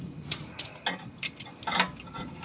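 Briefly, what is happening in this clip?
Metal hand tool working a bolt up near the engine's flywheel: irregular sharp metallic clicks and clinks over a low rumble.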